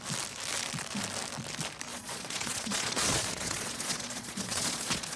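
Clear plastic poly bag crinkling as the shirt inside it is handled. The crackle runs on throughout and is loudest about halfway through.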